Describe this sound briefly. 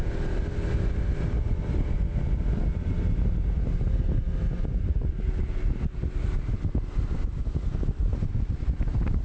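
Heavy wind buffeting the microphone as a fishing boat runs across open water.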